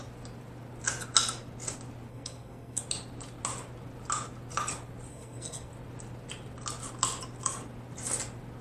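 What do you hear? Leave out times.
Close-miked eating of snow crab legs.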